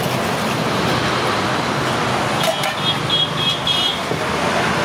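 Steady roadside traffic noise, with a quick run of short, high-pitched beeps about two and a half seconds in, over a few sharp clicks.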